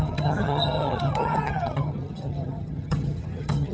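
Shouting voices for the first couple of seconds, then a volleyball struck twice by players' hands: two sharp smacks a little over half a second apart, about three seconds in, the loudest sounds here.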